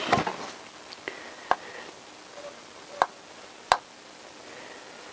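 Light handling noise with four sharp, separate clicks of small metal parts on a Honda CBR1000F's cylinder head during valve assembly.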